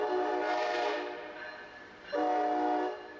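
Amtrak ACS-64 electric locomotive's multi-chime air horn sounding a chord. One blast fades out about a second in, a short blast follows near the middle, and another begins just before the end.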